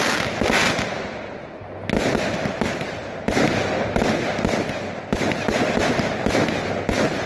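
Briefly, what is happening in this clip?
Professional fireworks display: aerial shells and comets bursting in rapid succession, many sharp bangs close together over a continuous noisy fill.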